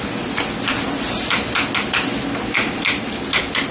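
Chalk tapping and clicking against a blackboard as a structure is drawn: a run of short, sharp, irregular taps, most of them in the second half.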